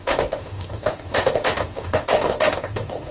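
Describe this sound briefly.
Fast touch typing on a Dell laptop's built-in keyboard, about 60 words a minute: a quick, irregular patter of key clicks.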